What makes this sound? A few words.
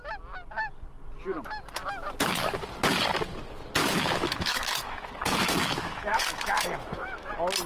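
goose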